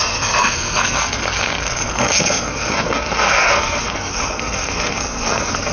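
Electric welding arc striking and running as a bead is laid: a steady crackling hiss that starts suddenly, with a louder surge about two seconds in.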